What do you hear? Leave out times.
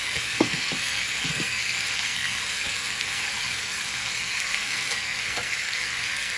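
Minced garlic sizzling in foaming melted butter in a nonstick frying pan: a steady hiss, with a few light knocks.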